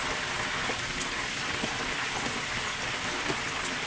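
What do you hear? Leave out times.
Chicken deep-frying in hot oil in a pan.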